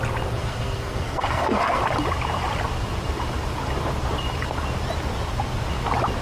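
A hooked carp splashing and thrashing at the surface in shallow water as it is drawn in to the bank, with one larger splash about one and a half seconds in, over a low steady rumble.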